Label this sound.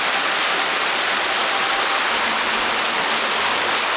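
creek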